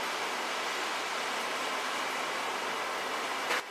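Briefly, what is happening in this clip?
Hair dryer on high, used as the blower of a brake drum charcoal forge, forcing air through the pipe into the burning charcoal: a steady rushing noise.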